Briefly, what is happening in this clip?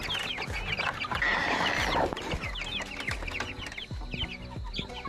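Young chickens cheeping and clucking in quick, overlapping short calls, crowding around food.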